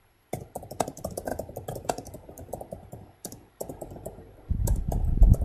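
Computer keyboard typing: quick, irregular keystroke clicks starting about half a second in, with a brief pause partway, then a louder low rumble near the end.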